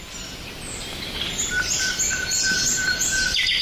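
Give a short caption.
Several birds chirping and singing together, many short, high calls and trills overlapping.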